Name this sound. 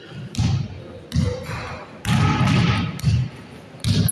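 basketball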